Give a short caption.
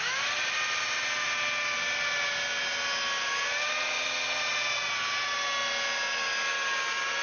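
Electric polisher buffing the aluminum skin of an Airstream trailer.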